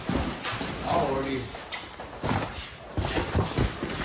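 Flattened cardboard boxes being picked up and stacked: scattered knocks, slaps and scrapes of cardboard sheets, with a voice speaking briefly about a second in.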